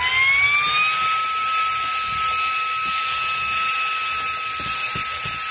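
Handheld cordless vacuum cleaner starting up, its motor whine rising in pitch over about two seconds and then running steadily at a high pitch as it sucks up metal drill filings.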